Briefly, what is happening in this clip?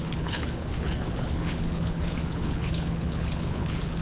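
Steady rain falling on pavement, with many separate drop hits.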